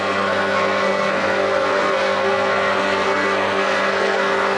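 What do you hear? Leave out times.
Pump of a hydraulic mixer for non-autoclaved aerated concrete running at a steady pitch, pushing the mix through a hose into a panel form.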